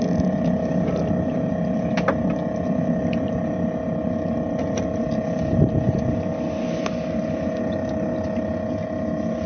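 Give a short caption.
A motorboat engine running steadily, a constant hum, with wind buffeting the microphone and a few light clicks.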